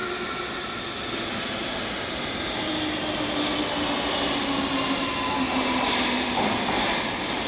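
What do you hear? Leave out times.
Interior running sound of a JR Kyushu 305 series motor car in a subway tunnel: the whine of its Toshiba permanent-magnet synchronous motors and inverter falls steadily in pitch as the train slows, over wheel-on-rail rumble and air-conditioning noise.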